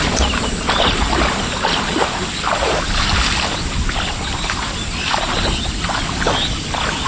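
Irregular splashing and sloshing of feet and legs wading through shallow paddy-field water, over a steady low rumble.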